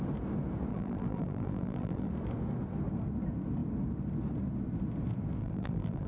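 Steady low rumble of an E2 series Shinkansen running at high speed, heard from inside the passenger cabin, with a single sharp click about five and a half seconds in.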